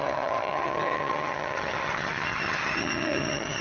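A large audience applauding, with a few voices calling out over the clapping.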